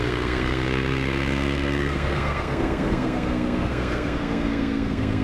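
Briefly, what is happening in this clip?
Honda CRF450R single-cylinder four-stroke engine through a Yoshimura RS-12 titanium exhaust under way, its pitch climbing and dropping again and again with the throttle.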